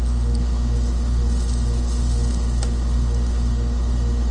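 Steady electrical mains hum with a low throb about twice a second, and a faint click about two and a half seconds in.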